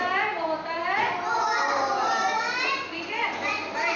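Young children's voices talking and calling out together, several high voices overlapping.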